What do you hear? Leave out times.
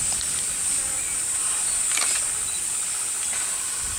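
Steady high-pitched insect drone.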